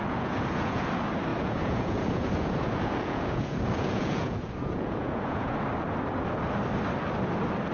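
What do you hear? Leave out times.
Wind rushing steadily over the microphone of a paraglider pilot's action camera in gliding flight, a loud, even, low rumble with no other sound standing out.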